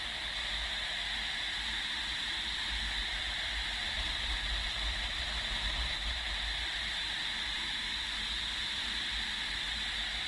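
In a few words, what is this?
glider airflow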